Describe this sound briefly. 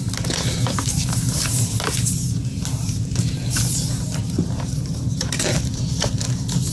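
Handling noise: scattered light clicks, taps and rustles as a small plastic upright vacuum and its wound cord are moved about, over a faint steady low hum.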